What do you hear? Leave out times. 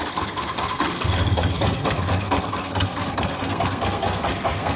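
Small stationary diesel engine driving a roller sugarcane crusher, running with a fast, even chugging.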